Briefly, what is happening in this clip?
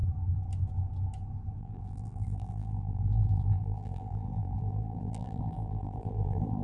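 Cabin of a moving intercity bus: steady low engine and road rumble.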